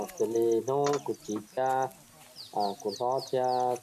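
A man speaking, with a pause about halfway through in which a bird gives a quick run of short falling chirps.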